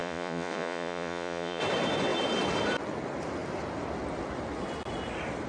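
The Ganges flowing and lapping along a pebbly bank: a steady rush of water that drops suddenly in level about halfway through.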